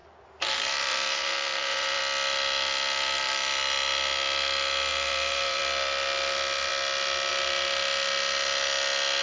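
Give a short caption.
A power tool's motor runs: a few short blips.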